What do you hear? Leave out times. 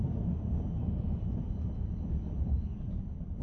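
Tram heard from inside the passenger car: a steady low rumble of wheels on street rails.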